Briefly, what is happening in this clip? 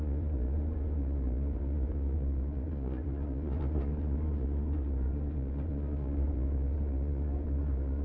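Excavator diesel engine running steadily under load as the bucket works the dirt, heard from the operator's seat.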